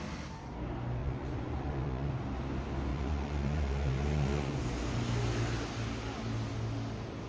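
São Paulo Metro train approaching round a curve: a steady low rumble with a deep hum, swelling in the middle and easing slightly near the end.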